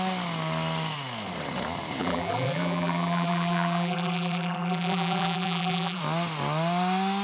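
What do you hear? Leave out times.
Two-stroke Stihl chainsaw cutting through ice.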